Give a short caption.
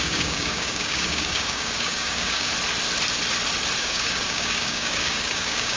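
Steady rain falling during a thunderstorm: an even patter made up of many small drop ticks.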